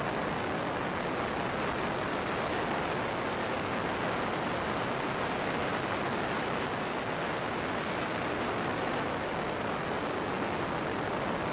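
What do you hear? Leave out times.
Weight-shift motorized hang glider (trike) in cruising flight: the engine and pusher propeller run steadily under a constant rush of wind over the wing-mounted microphone.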